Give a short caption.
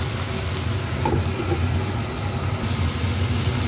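Cucumber slices and fish balls sizzling in oil in a nonstick wok as they are stir-fried with a spatula, over a steady hum.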